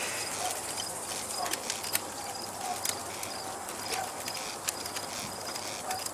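Crickets chirping faintly, short high chirps repeating about twice a second, with a few soft clicks.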